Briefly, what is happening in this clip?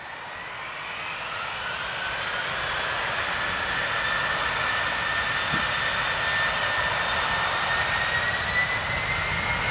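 Boeing C-17 Globemaster III's four Pratt & Whitney F117 turbofans spooling up to takeoff power.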